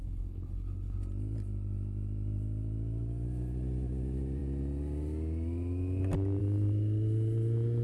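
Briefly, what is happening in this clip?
Kawasaki ZX-14R sport motorcycle's inline-four engine running steadily at low revs.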